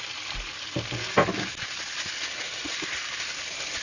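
Diced raw boneless chicken frying in oil with onion and garlic in a nonstick pan, a steady sizzle while a silicone spatula stirs it. A couple of short knocks come about a second in.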